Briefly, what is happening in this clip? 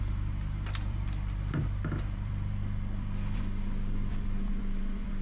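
Steady low hum inside a stationary sleeper-train cabin.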